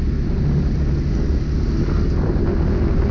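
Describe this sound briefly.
Steady wind rush on the microphone mixed with engine and road noise from a motor vehicle riding through city traffic.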